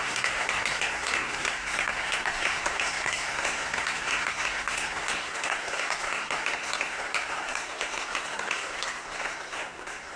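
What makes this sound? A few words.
audience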